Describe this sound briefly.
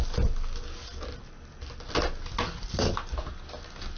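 Foil-wrapped packs of 2014 Bowman Chrome football cards being taken out of their cardboard hobby box and laid on a table: on-and-off crinkling rustles with light knocks.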